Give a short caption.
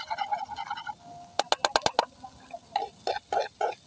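A knife scraping and tapping against a frying pan as scrambled egg and tomato is stirred.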